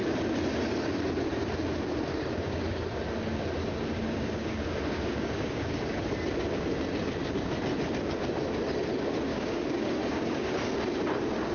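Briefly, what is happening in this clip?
Freight cars of a Union Pacific manifest train rolling past: a steady, loud rumble and clatter of steel wheels on the rails.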